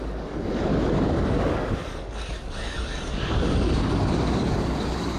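Surf washing in and wind buffeting the microphone, swelling about half a second in and again around three and a half seconds in.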